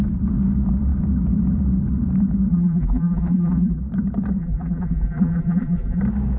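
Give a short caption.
Mountain bike rolling along a dirt singletrack trail, heard as a loud, steady low rumble on the ride-mounted camera's microphone, with a few sharp clicks and rattles now and then.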